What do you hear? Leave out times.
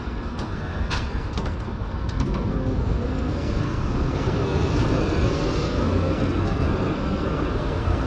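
Articulated electric tram pulling away from the stop and running past.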